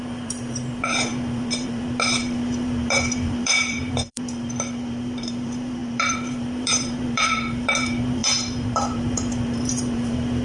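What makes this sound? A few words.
bowl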